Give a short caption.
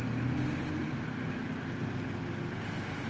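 Ward LaFrance Series 2 truck engine running steadily at low revs, with a deep, even drone.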